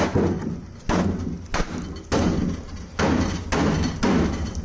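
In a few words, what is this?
fiberglass rib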